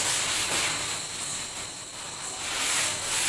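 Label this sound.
blackboard eraser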